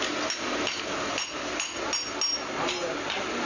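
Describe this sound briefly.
Hand hammer striking a red-hot steel sickle blade on an anvil in rapid, uneven blows, with a high metallic ring after many strikes.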